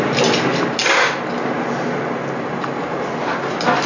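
Kitchen knife trimming fresh beets on a plastic cutting board: a few light clicks and a short scrape about a second in, then quiet kitchen room tone.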